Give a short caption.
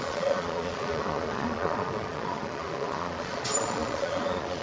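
Large triple-expansion steam pumping engine running slowly, heard from beneath it: a steady mechanical hum and clatter.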